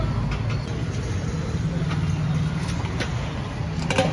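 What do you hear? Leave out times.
An engine running steadily, a low hum under general street noise.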